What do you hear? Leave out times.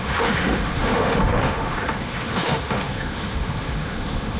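Dirty maceration water pouring and splashing out of a tipped plastic bucket onto concrete and a drain grate as a skull-maceration bucket is emptied.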